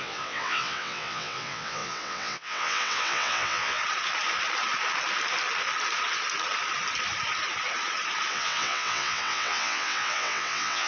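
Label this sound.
rain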